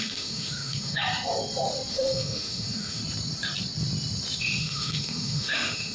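Night-time insect chorus of crickets, a steady high shrill, with a few short lower calls about half a second in and again near the end, and scattered faint clicks.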